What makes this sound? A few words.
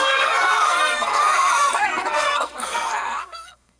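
chicken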